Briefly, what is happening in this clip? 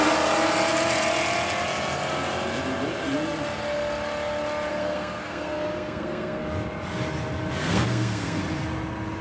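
A 2006 Pontiac GTO's LS2 V8, breathing through long-tube headers and a full 3-inch exhaust, runs at full throttle on a quarter-mile drag pass.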